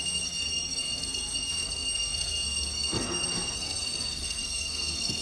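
Chorus of crickets: a steady, high-pitched trilling at several pitches at once that doesn't let up.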